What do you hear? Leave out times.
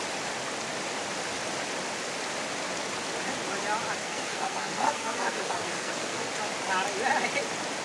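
Shallow, rocky river rushing over stones: a steady water noise.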